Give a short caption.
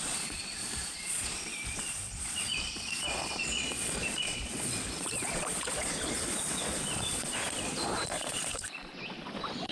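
Outdoor ambience by a small forest stream, with birds calling on and off and a few sharp clicks from the spinning reel as it is handled.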